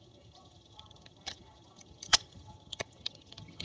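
A foil trading-card pack being handled and pulled at to open it: scattered short, sharp crinkles and crackles of the foil wrapper, about six of them, the loudest a little after two seconds.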